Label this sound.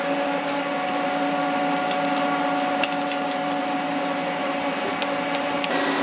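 machine hum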